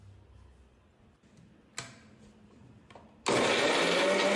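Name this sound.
mixer grinder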